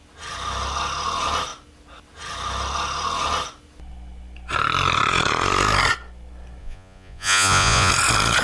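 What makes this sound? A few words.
snoring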